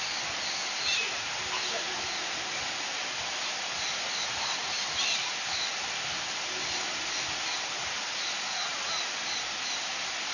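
Steady outdoor hiss with a bird's short, high chirps repeated several times a second, most through the middle of the stretch.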